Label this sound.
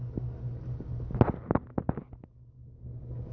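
rumble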